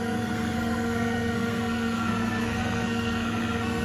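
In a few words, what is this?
truck engine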